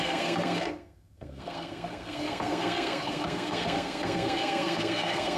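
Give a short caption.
Drive motor of a scratch-built RC bulldozer running its roller chain over the sprockets and gears during a test run of the newly fitted chain drive.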